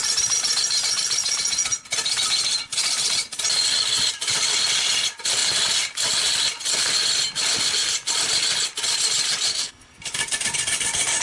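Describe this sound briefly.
Turning tool cutting into wood spinning on a large wood lathe: a steady scraping, hissing cut, broken by many brief gaps.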